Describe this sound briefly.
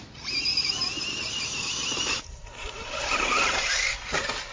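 Electric motor and gearbox of a radio-controlled toy truck whining, the pitch wavering and rising as the throttle is worked.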